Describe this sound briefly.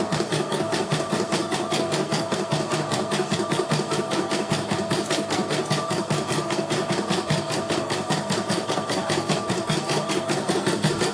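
CNY E900 computerised embroidery machine stitching out a design: rapid, steady needle strokes over a motor whine.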